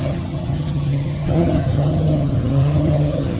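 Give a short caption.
Ferrari sports cars driving past one after another, their engines revving with the pitch rising and falling repeatedly.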